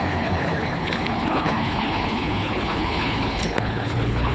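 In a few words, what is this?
bus engine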